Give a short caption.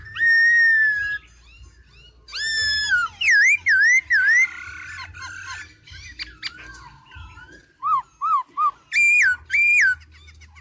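Black-throated laughingthrush singing a loud, varied run of clear whistled phrases. The notes swoop up and down.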